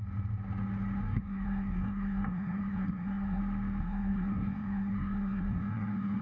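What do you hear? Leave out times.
Car engine heard from a camera mounted low on the car.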